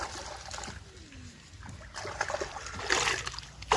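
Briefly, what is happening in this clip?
Water splashing and sloshing in irregular bursts as a person wades through a shallow stream and works in it with her hands and feet, with quieter gaps of flowing water between.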